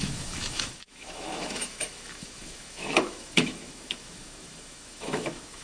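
Handling noise from dinghy rigging being worked: rustling and a low rumble that cut off abruptly about half a second in, then a few separate sharp knocks, two close together around the middle and another near the end.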